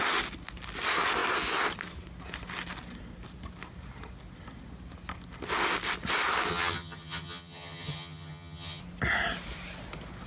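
Hands pulling and scraping matted hair and debris off a vacuum cleaner's bristled brushroll, rustling in three short bursts, with one sharp click about nine seconds in.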